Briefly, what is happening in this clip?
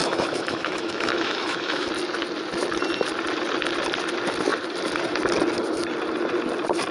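Mountain bike rolling down a dry gravel creek bed: tyres crunching over grit and small stones, with the bike rattling and knocking over bumps, and a steady hum underneath.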